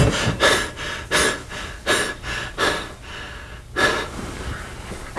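A man breathing hard in quick, short breaths after waking with a start. The breaths come fast at first, then slow and fade, with one louder gasp near the end.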